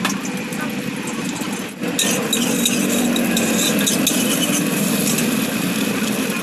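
Egg frying in hot oil in a wok over a gas burner, sizzling with small crackles, against a steady background of street traffic.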